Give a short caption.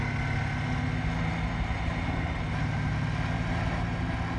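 Honda ST1300 Pan European's V4 engine idling.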